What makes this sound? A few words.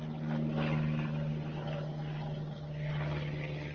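helicopter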